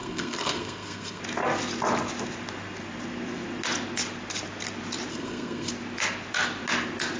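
A deck of tarot cards being shuffled by hand: about a dozen sharp, irregular taps and clicks of cards against each other, over a faint steady hum.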